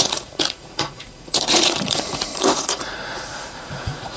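Plastic bag of small wooden game blocks being handled: a few short crinkles and knocks, the strongest at the very start and about two and a half seconds in, then only faint rustle.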